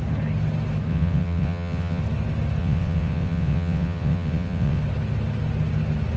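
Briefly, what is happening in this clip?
Steady low machine hum that holds the same pitch and level throughout.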